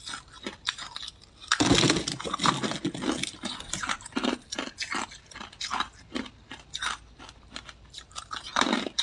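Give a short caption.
Hard clear ice balls being bitten and chewed: a steady run of sharp crunches and cracks as the ice breaks between the teeth.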